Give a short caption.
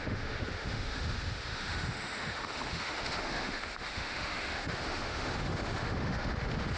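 Wind buffeting the action-camera microphone while a Trek Slash 9.8 mountain bike runs down a dirt trail, its tyres rumbling and the bike rattling over bumps.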